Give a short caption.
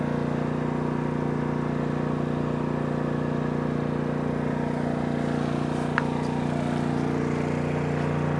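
A steady engine-like drone of a motor running.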